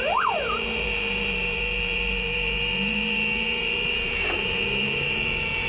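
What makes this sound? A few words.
siren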